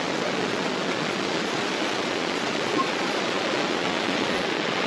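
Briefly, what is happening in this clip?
Steady rush of surf washing onto a sandy beach, swelling a little now and then.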